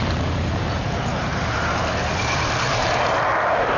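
Avro Vulcan XH558's four Rolls-Royce Olympus turbojets heard from the ground during a low flypast, a loud, steady jet roar. A deep rumble gives way to a higher rushing sound about three seconds in as the bomber climbs and banks away.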